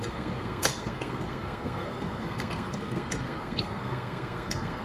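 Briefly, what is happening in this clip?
Close-up mukbang eating sounds: wet smacks and clicks from chewing and from fingers tearing at food in soup. About a dozen irregular clicks.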